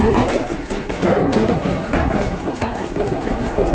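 Footsteps on the concrete steps of an apartment stairwell as a boy comes down the stairs: a few irregular thuds.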